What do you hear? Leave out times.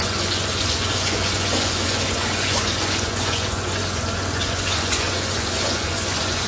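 Aubergine slices frying in shallow oil in a frying pan: a steady sizzle with a few sharp pops.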